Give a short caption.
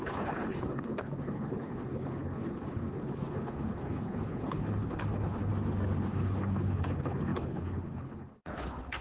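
Skateboard wheels rolling on rough asphalt, a steady rumble with occasional sharp clacks of the board.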